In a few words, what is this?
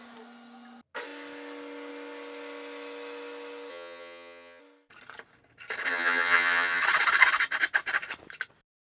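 saw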